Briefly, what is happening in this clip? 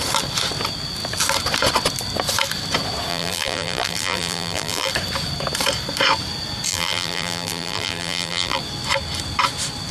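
Kitchen knife chopping a green vegetable on a wooden cutting board.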